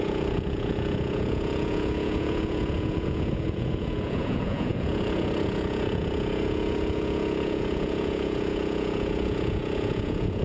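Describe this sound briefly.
Go-kart engine running hard at speed, its note dropping away and picking up again a few times through the corners, with a steady rush of wind noise over it.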